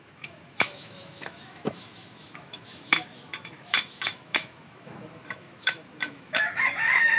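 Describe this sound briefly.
Steel hammer striking a motorcycle steering stem and lower triple clamp, metal on metal, in irregular sharp blows.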